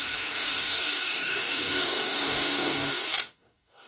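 Cordless drill with a countersink bit running at a steady high speed, boring a countersunk hole through MDF, its motor giving a steady whine. The drill stops abruptly about three seconds in, and a single knock follows near the end.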